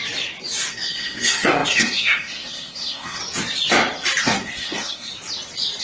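Small birds chirping faintly in the background, with a few light knocks as a plastic selfie stick is handled.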